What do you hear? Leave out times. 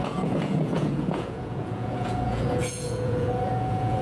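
KAI commuter train passing over a level crossing, its wheels clattering loudly over the rail joints above a low engine hum.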